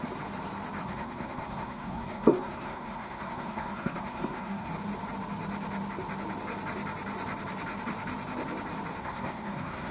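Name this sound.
pencil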